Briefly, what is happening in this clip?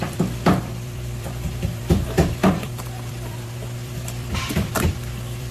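Knife work on a cutting board as a rock bream is filleted.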